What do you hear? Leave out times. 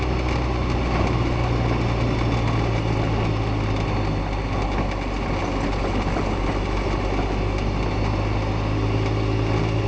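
Western Star snowplow truck's diesel engine running steadily as the truck drives, heard from the cab, with a rough scraping noise from the plow blade on the snowy road. The low engine drone shifts in pitch a few times.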